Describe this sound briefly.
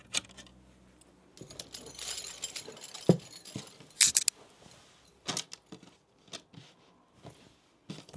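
Objects being rummaged through and shoved into a crammed bedside-cabinet drawer: rustling and clinking.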